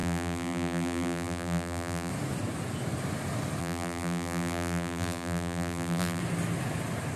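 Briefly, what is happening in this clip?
Road traffic: motorcycles and cars driving past, their engines rising and fading.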